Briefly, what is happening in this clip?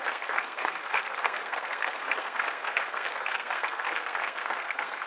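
An audience applauding.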